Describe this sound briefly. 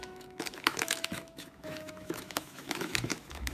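Plastic bags of dried mushrooms being handled and crinkled, with irregular crackles and rustles throughout.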